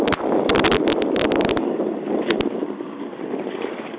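Wind buffeting the microphone aboard a moving ferry boat, over the boat's engine running. The wind pops come thick in the first half and ease off, with the sound growing quieter, toward the end.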